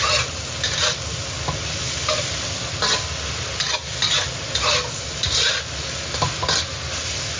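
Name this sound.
wok stir-frying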